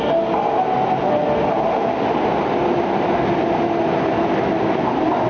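Osaka Municipal Subway train pulling into an underground station and running close past: a steady, loud rumble of wheels on rail with a whining tone over it as it slows for the platform.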